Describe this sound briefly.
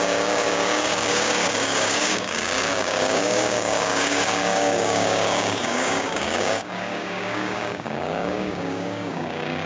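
Supercharged V8 in a classic Mini revving hard during a long burnout, its pitch repeatedly swinging up and down, over a steady hiss of spinning tyres.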